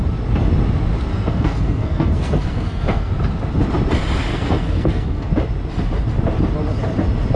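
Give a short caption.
Passenger train running, heard from an open coach door: a steady rumble of wheels on rail with clickety-clack.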